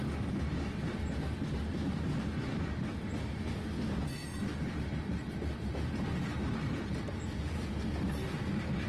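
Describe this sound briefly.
Covered hopper cars of a freight train rolling past: a steady rumble of steel wheels on rail with repeated clicking as the wheels cross rail joints.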